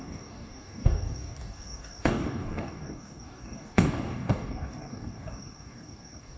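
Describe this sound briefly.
Aerial firework shells bursting overhead: about seven sharp booms at uneven intervals, each trailing off in a rolling echo. A steady high-pitched tone runs underneath.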